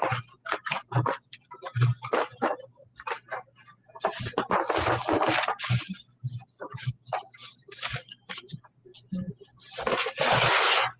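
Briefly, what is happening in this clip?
Paper documents being rustled and shuffled through by hand, with many light knocks and clicks of handling on a desk.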